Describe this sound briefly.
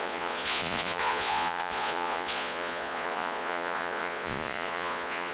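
Kendo sparring: sharp cracks of bamboo shinai and stamping feet on a wooden floor, several separate hits. Short shouted kiai come in among them.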